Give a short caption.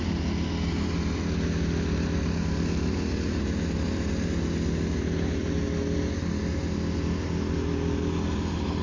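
Walk-behind concrete power trowels running steadily as they float a fresh concrete slab, their small petrol engines giving a constant, even hum.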